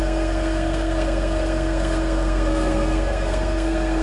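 Mecalac 6MCR compact excavator's engine running steadily at low revs, a continuous hum with a steady tone over it and a brief wobble about three seconds in.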